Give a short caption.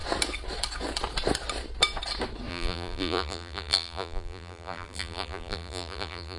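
Wooden chopsticks clicking and scraping against a ceramic bowl as rice and braised pork are shovelled in, with close-up eating and chewing sounds; many quick sharp clicks throughout.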